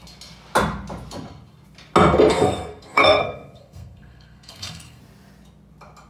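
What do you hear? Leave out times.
Metal weight plates clanking and clinking as the weight is changed, in a series of separate sharp knocks.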